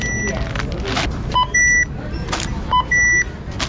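Self-checkout kiosk beeping three times in a regular pattern, about every one and a half seconds, each a short low blip followed by a longer higher tone. A plastic carrier bag rustles as items are packed.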